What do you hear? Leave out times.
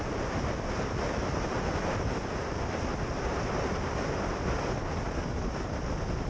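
Steady wind noise buffeting the microphone of a camera riding on a bicycle during a fast downhill descent.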